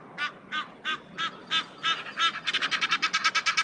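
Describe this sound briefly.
An Egyptian goose calling.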